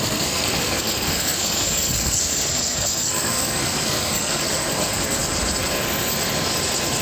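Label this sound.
jet engine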